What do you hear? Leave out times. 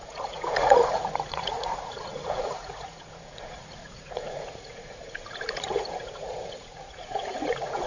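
Water sloshing and gurgling around an action camera held just under the surface, heard muffled through its waterproof case.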